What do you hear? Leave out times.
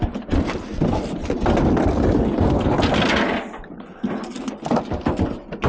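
Scrap metal being dragged and shifted on a truck bed: a run of scrapes, knocks and clatters.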